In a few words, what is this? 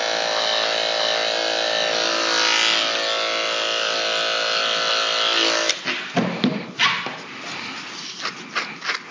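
dog clippers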